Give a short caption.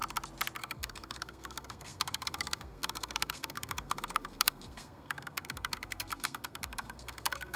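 Fast, continuous typing on a stock, unmodded FL Esports FL100 mechanical keyboard with Ice Pink linear switches and PBT Cherry-profile keycaps: a dense stream of key clacks, recorded through a phone's microphone.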